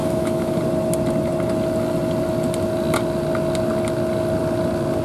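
A steady machine hum holding two even tones throughout. Over it come faint, scattered clicks, the sound of a cat crunching dry cat food.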